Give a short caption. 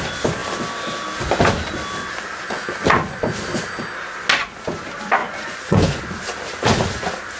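Stuffed animals being thrown and slammed against a wooden headboard and bed.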